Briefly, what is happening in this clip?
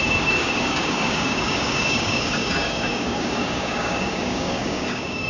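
Steady high-pitched whine over a broad rumble: aircraft machinery running on an airport apron.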